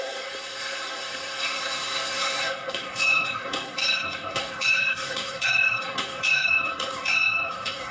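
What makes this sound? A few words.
train horn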